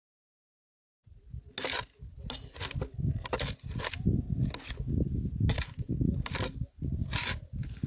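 After about a second and a half of silence, a spatula stirs and scrapes paneer and tomatoes frying in a kadai, with many sharp clacks of metal against the pan.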